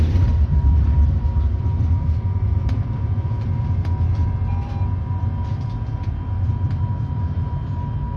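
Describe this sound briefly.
Stadler Citylink Class 399 tram-train running along mainline track, heard from its driver's cab: a steady low rumble of wheels on rail with a steady high whine, and a few sharp clicks.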